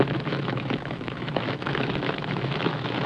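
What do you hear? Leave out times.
TIG welding arc on stainless steel, a steady dense crackle and hiss over a low hum.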